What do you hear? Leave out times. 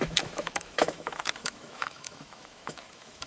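Handling noise from a hand-held video camera being swung around: a run of sharp clicks and knocks.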